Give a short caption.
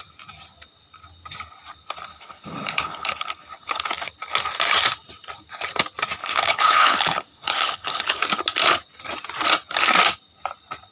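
Plastic packaging and a cardboard box being handled and unwrapped.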